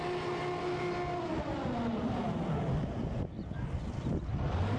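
Water tanker truck's engine running fast and steady while its roof-mounted water cannon sprays. The pitch sags about two seconds in, dips briefly twice, and climbs back near the end.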